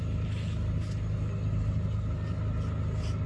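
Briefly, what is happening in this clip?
An engine running steadily, a continuous low drone, with faint scattered clicks over it.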